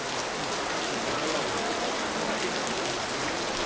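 A steady, even hiss of noise with no speech over it.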